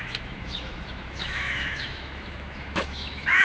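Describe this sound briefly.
Crows cawing, a run of separate calls with pauses between them.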